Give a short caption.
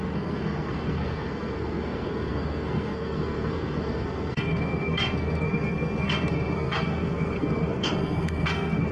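A sailing yacht's inboard engine runs steadily as the boat motors along.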